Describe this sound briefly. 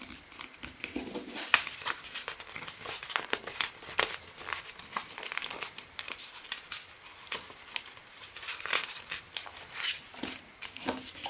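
A sheet of paper being folded and creased by hand: faint, irregular rustling and crinkling with short, sharper crease strokes.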